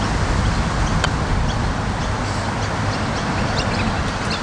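A steady low rumble of wind on the microphone. About a second in, a light click of a putter striking a golf ball. Small birds chirp faintly in the second half.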